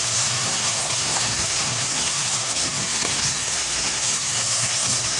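Tomato paste sizzling in hot oil in a kadai as it is stirred with a wooden spoon, a steady hiss. The paste is being fried until the oil separates out.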